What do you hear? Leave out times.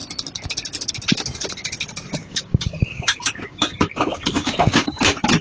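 Screwdriver clicking against the screw heads and metal body inside a cylindrical door lock as its two mounting screws are tightened a little at a time.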